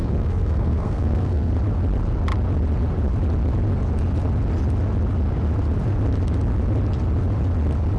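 Wind buffeting the microphone: a loud, steady, deep rumble with no pitch to it.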